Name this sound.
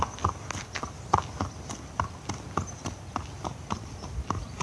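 horse hooves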